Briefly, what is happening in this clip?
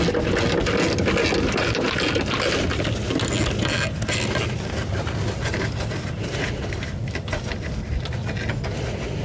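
Gloved hands working on a semi truck's rear suspension air bag and its metal mounts.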